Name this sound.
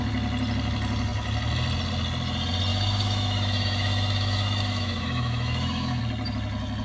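RC car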